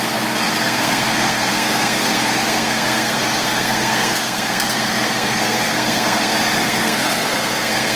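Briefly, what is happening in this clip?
Tow-behind brush chipper running steadily, a loud, even engine drone with a wide rushing noise over it and no pauses.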